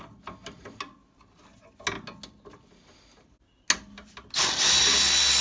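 Handling clicks and knocks of tools on the rear axle, then a power tool on a long socket extension running steadily for about two seconds near the end and stopping abruptly.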